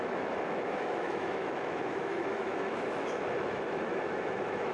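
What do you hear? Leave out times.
Westinghouse-Amrail R68 subway car running through a tunnel, heard from inside the car: a steady loud noise of wheels on rail and traction motors.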